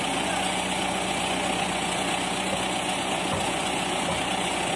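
Tractor engine idling steadily, with a few dull low thumps after about three seconds.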